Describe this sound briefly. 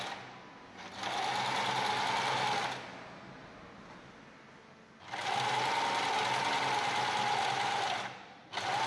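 Willpex WP653 household sewing machine stitching a blind hem, running in four stop-start bursts, the two middle ones longest, with short pauses between them.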